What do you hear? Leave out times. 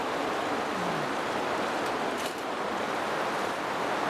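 Heavy rain pouring down steadily in a sudden cloudburst, a dense, even hiss of rainfall.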